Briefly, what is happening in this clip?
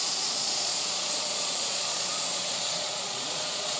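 A steady, even hiss with faint low tones beneath it.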